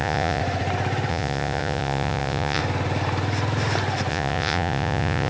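Yamaha FZ25's single-cylinder four-stroke engine running at low, steady revs, an even rapid pulse with no revving, as the motorcycle rolls slowly along; a few faint clicks over it.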